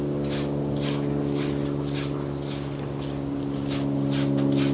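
Bristle paint brush rasping across a wet canvas in short strokes, about two a second, over a steady low mechanical hum.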